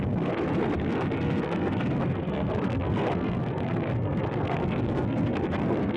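Loud, steady wind rushing over the microphone of a vehicle travelling at high speed, with road and engine noise mixed in.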